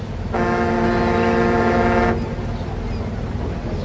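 A ship's horn sounds one steady blast of about two seconds, starting about half a second in, over a low rumble.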